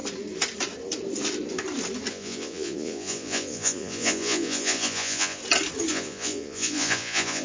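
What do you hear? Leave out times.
Several domestic pigeons cooing continuously, their low coos overlapping one another, with scattered sharp clicks and scrapes among them.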